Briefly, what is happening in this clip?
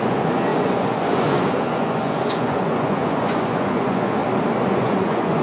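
Kintetsu 9820 series electric train running, heard inside the car.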